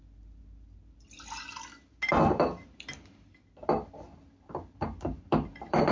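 Bourbon poured from a jigger into a rocks glass, then a spoon stirring the drink: a sharp knock about two and a half seconds in, followed by repeated short clinks of the spoon against the glass.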